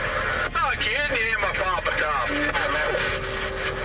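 Indistinct voices over a two-way radio, over a constant noisy hiss. Near the end a steady tone holds for about a second.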